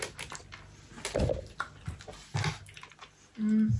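A person chewing a sweet close to the microphone: scattered small clicks and smacks, with a short hum about three-quarters of the way through and a falling 'mm' near the end.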